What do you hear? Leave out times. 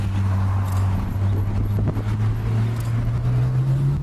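Ferrari F430 Challenge race car's V8 engine under way on the circuit. Its note drops sharply just after it starts, holds low.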